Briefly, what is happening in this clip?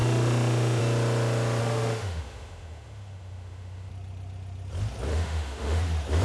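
Freshly built 1914cc VW air-cooled flat-four with dual 44 IDF Weber carburetors idling.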